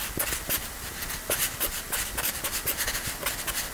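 Sharpie marker drawing lines on paper: a series of short, irregular strokes as a rectangle is sketched.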